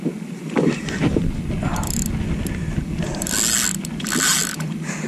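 Spinning reel being cranked while fighting a hooked redfish, its gears and handle giving a fast, steady rattle. Three short bursts of hiss come in the middle and later part.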